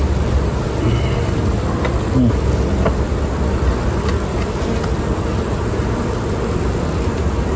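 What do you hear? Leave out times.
Honey bees buzzing around an open beehive, a steady hum.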